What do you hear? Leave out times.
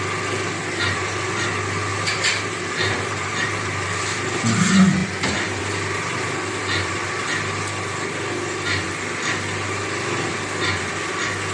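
Electric stirrer motors of steam-heated khoya (mawa) kettles running steadily with a constant hum.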